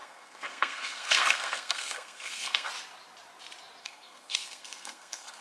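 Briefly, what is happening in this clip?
Handling of keyboard packaging: stiff paper and cardboard rustling and tapping as a fold-out card manual is lifted out of the box and unfolded. The rustles come in irregular short bursts.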